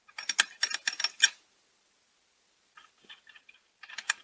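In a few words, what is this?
stirring rod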